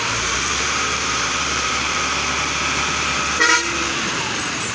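Heavy diesel engine running steadily, as of a Caterpillar 916 wheel loader, with a short vehicle-horn toot about three seconds in.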